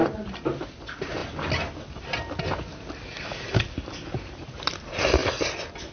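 Eating sounds of rice and greens eaten by hand: chewing and mouth sounds with scattered clicks and scrapes of fingers mixing rice in a metal bowl. A louder noisy rush comes about five seconds in.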